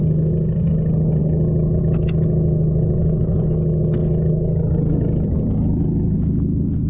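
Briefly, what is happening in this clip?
Dodge Neon four-cylinder exhaust heard from behind the car, a dull tone. It starts under way with road and wind noise and the engine pitch rising slightly as it accelerates.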